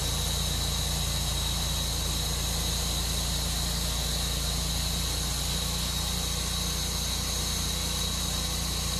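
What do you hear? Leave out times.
Tru-Cut sawmill running steadily: a constant engine hum under a steady high-pitched whine.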